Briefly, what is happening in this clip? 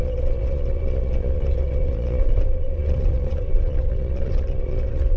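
Skid steer engine running under the operator, heard from inside the cab.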